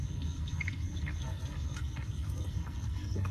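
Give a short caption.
Insect chirping in a rapid, even high-pitched pulse, over a steady low rumble, with a few faint clicks and knocks.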